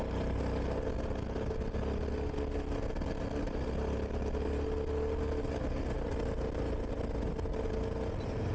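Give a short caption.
Motorcycle engine running under way for the whole stretch, its pitch rising and falling with the throttle, over heavy low rumble on the microphone.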